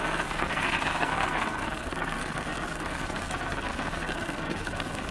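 Steady vehicle engine and road noise, with no crash or sudden impact.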